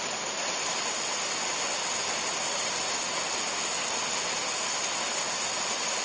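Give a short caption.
Heavy tropical rain pouring steadily onto broad leaves and the ground.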